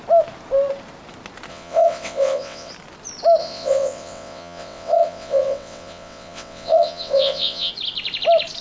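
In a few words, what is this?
cuckoo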